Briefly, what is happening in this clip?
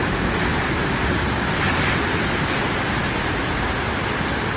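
Ocean surf breaking on a beach, a steady, even wash of waves.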